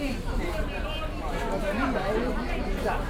alassio, via giovanni batista, weekly market
fruits, meats and vegetable sellers on the weekly market
soundmap international: social ambiences/ listen to the people in & outdoor topographic field recordings
25 July 2009, 18:20